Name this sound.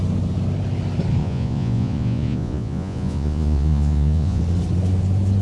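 wind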